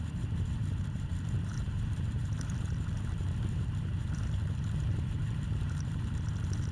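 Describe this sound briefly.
A vehicle engine running steadily with a loud, low rumble that stays even throughout.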